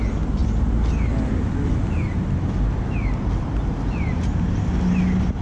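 Audible pedestrian crossing signal chirping, a short falling chirp about once a second, over steady street traffic noise.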